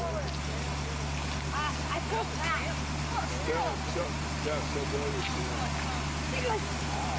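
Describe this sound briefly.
A vehicle engine running steadily at a low, even speed.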